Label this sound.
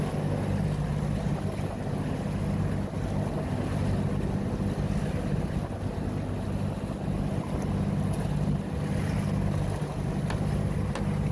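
boat engine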